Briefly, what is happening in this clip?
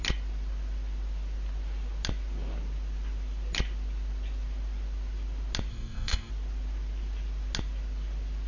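Computer mouse button clicks, sharp and separate, coming singly and in quick pairs at irregular intervals, over a steady low electrical hum.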